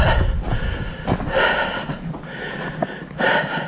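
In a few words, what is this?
breathing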